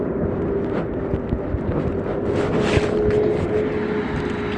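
Steady drone of heavy machinery running, with a constant hum throughout. A few short knocks and rustles come from the phone rubbing against clothing.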